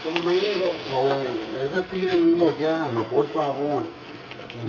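Speech: a voice talking, with a short pause about four seconds in.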